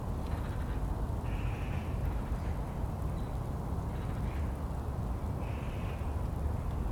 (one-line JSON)
{"title": "Abbey Wood, Belvedere, Greater London, UK - Tanya Boyarkina - Abbey Wood on a snowy day", "date": "2013-01-19 14:45:00", "description": "Snowy ambience in Abbey Wood.", "latitude": "51.49", "longitude": "0.12", "altitude": "46", "timezone": "Europe/London"}